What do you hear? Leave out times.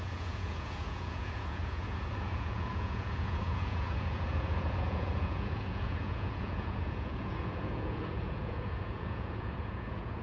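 Amtrak passenger train receding down the line: a steady low rumble, with the fainter wheel-on-rail noise above it dying away as the coaches pull off into the distance.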